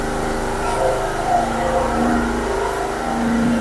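Steady machine hum of several even tones, running unchanged throughout.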